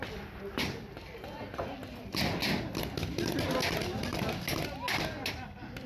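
Paintball gunfire: one sharp pop a little under half a second in, then a string of irregular pops and smacks, several close together, from about two seconds in. Faint distant shouting runs underneath.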